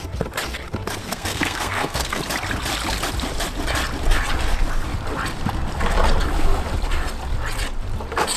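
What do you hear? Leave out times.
Water running from a hose into a plastic basin while green onions are rinsed by hand in it, with splashing and sloshing.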